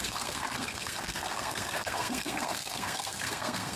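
A thin stream of water from a running hose splashing steadily into the harbour water.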